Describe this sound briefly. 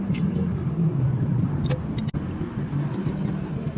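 A steady low engine drone, with scattered short clicks and taps over it.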